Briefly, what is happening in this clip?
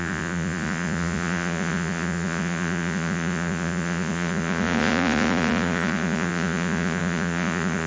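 Multirotor drone's electric motors and propellers humming steadily, loud and close as heard from its onboard camera.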